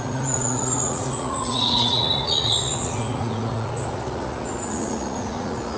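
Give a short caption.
Birds chirping and twittering in the background.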